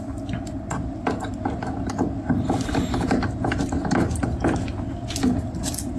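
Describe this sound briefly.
Scattered small clicks and scrapes of a furnace air pressure switch being fitted against its bracket and its long mounting screw being turned in by hand, over a faint steady hum.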